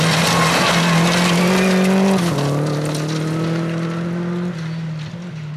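Subaru Impreza rally car's flat-four engine revving hard through a gravel corner, its pitch climbing, dropping at an upshift about two and a half seconds in, then pulling again and easing off near the end. Loose gravel sprays from the tyres in the first couple of seconds.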